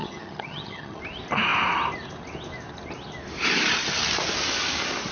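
A firework going off: a sudden short hiss about one and a half seconds in, then a louder hiss of sparks lasting nearly two seconds and fading near the end.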